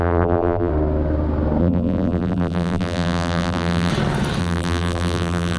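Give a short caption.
Aircraft flying low overhead.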